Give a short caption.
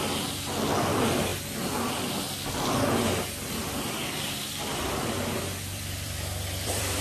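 Carpet-cleaning extraction wand hissing with spray and suction over a steady machine hum.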